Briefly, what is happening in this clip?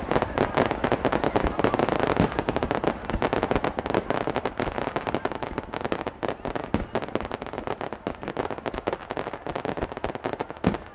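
Fireworks display in a rapid-fire barrage.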